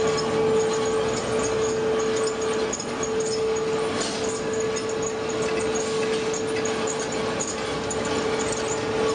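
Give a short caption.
Clay-brick production line machinery running: electric motors, belt conveyors and clay-processing machines give a loud, steady drone with a constant whine.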